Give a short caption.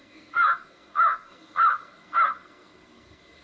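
A crow cawing.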